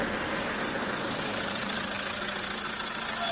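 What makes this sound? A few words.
car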